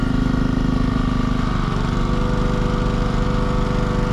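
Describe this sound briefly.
Small engine of a Lukas hydraulic power unit running steadily, driving the hydraulic pump for a rescue cutter; its note steps up or down a few times.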